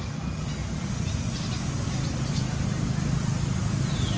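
Steady low rumbling background noise outdoors, with a short high call gliding down in pitch about four seconds in.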